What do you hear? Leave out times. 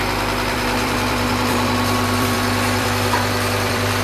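Diesel injection-pump test bench running: its drive spins an inline diesel injection pump, which sprays test fuel through the bench nozzles into the measuring glasses, giving a steady mechanical hum with a low drone.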